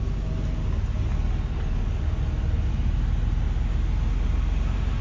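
Mercedes-Benz Actros truck's diesel engine running steadily at low speed as the truck creeps along, heard as a deep rumble inside the cab.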